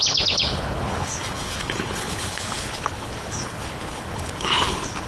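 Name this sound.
songbird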